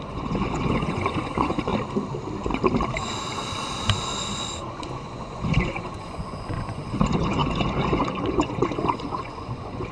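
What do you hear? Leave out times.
Scuba breathing through a regulator, heard underwater.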